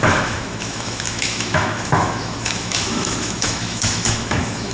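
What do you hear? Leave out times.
Scattered knocks and taps on a meeting table, with paper and pen handling, over a steady low hum.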